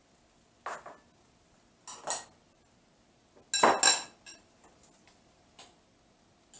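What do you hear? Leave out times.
A metal utensil clinking against a glass mixing bowl while cubed salmon is stirred in its marinade.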